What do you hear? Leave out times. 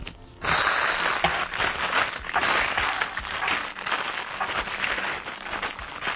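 Clear plastic toy packaging crinkling loudly as it is handled and unwrapped.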